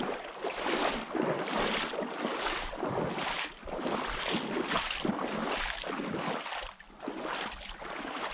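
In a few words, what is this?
footsteps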